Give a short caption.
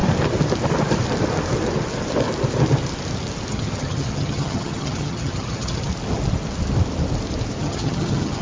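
Steady heavy rain with rolling thunder.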